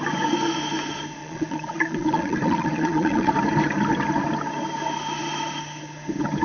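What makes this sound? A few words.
water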